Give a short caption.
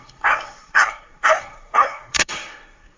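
Hunting Laika barking at a squirrel hidden in a tree.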